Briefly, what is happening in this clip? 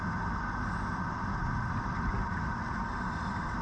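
Steady underwater noise picked up by a submerged camera: a continuous low rumble with a strong hiss, unbroken and without distinct events.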